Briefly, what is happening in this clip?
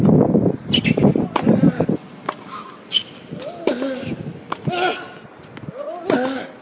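Tennis balls struck by racquets in a practice rally: a run of sharp, unevenly spaced pops.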